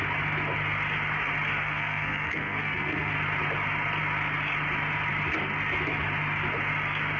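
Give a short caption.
Automatic rotary bottle filling and capping machine running: a steady motor hum under a stream of mechanical clicks.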